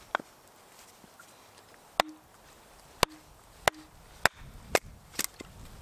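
Hatchet splitting a short firewood log stood on bare rock: about seven sharp, irregularly spaced knocks as the blade is driven in. The log splits apart near the end.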